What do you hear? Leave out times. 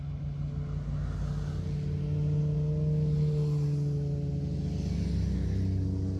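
Motorcycle engines accelerating through a hairpin bend, in short cut-together clips. First one bike's engine rises in pitch as it pulls out of the corner.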